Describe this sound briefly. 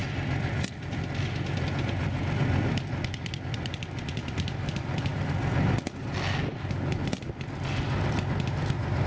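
Tracked BMP-1 infantry fighting vehicle's diesel engine running with a steady low rumble.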